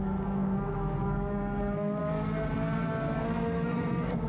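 Race car engine heard from inside the cockpit, pulling under load with its pitch climbing steadily, then dropping suddenly a little past four seconds in.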